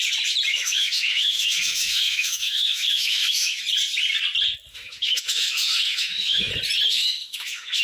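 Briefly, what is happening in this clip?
A flock of budgerigars chattering and chirping nonstop, many birds calling over one another, with a few brief low thuds.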